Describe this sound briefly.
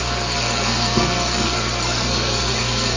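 Aquarium equipment running: a steady low hum with an even hiss over it.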